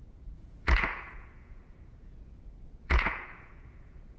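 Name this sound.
rifle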